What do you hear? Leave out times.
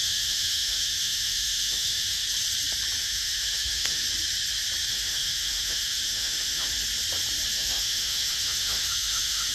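Cicadas in the tall trees, a steady high-pitched chorus that keeps up without a break.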